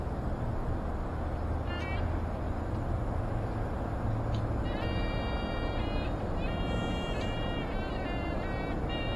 金獅步道, Hukou Township, Hsinchu County - Near high-speed railroads
Near high-speed railroads, traffic sound, birds, Suona